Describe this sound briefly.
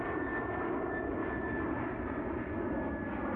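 Jet airliner cruising high overhead: a steady, distant rushing roar with a slowly shifting, phasing quality.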